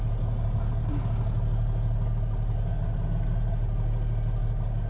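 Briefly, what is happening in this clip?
Diesel engine of a 1985 Ford CL9000 cab-over semi running steadily under light load as the truck moves slowly, heard from inside the cab.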